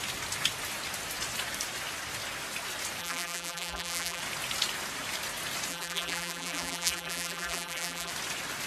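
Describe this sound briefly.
Steady rain falling, with individual drops landing as sharp little ticks among a constant hiss; no thunder rumble.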